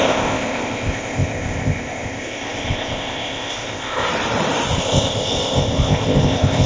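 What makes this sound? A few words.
ocean waves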